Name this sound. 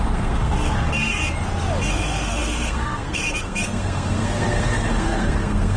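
fire truck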